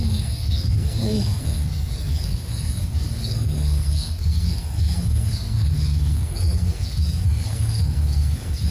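Wind buffeting the microphone as an uneven low rumble, with birds chirping over and over.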